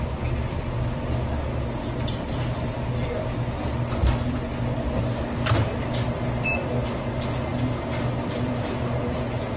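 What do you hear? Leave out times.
Steady hum of restaurant kitchen equipment and ventilation, with a few scattered knocks and clunks.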